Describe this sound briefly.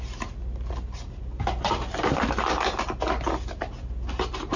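A small cardboard Kwikset lock box being handled and opened, its flaps and packaging rustling and crinkling in irregular bursts.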